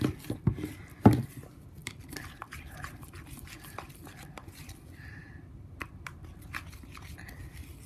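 Thick glue slime being stirred with a spoon in a ceramic bowl: faint, irregular sticky clicks and scrapes, the loudest about a second in. The mixture is heavy and nearly set into a clump.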